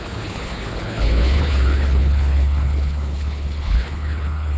壯圍鄉復興村, Yilan County - Funeral
Funeral, Traffic Sound, At the roadside
Sony PCM D50+ Soundman OKM II